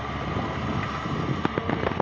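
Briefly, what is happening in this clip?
Caterpillar 320D hydraulic excavator's six-cylinder diesel engine running steadily under digging load.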